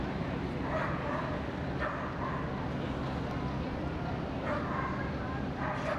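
A dog barking in short, high yips, about four of them spaced a second or more apart, over the steady hum of a large hall.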